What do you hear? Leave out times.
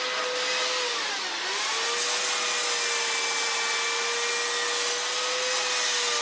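Corded electric chainsaw running at a steady high whine while cutting wood, its pitch sagging each time the chain bites in under load.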